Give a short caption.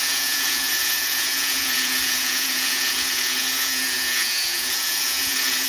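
Ryobi angle grinder with a cut-off disc cutting through a ball joint welded to a stub axle: it comes up to speed at once and runs loud and steady with a high whine.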